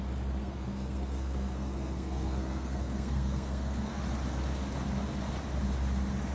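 Suzuki outboard motor running steadily as the boat travels at speed, a low engine hum under the rush of water churned up in its wake.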